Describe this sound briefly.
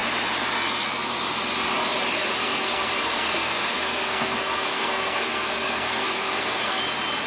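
Table saw switched on after a couple of clicks, its motor starting suddenly and running steadily with a high whine.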